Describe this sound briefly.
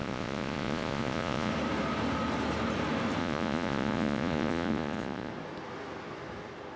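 A pair of Class 73 electro-diesel locomotives passing on the rails.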